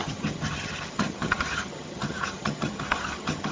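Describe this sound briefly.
Dry-erase marker writing on a whiteboard: a run of short, quiet scratching strokes as letters are drawn.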